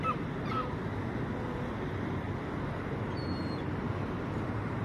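Steady outdoor city background noise, with a few faint short high calls in the first second and a brief thin whistle near the middle.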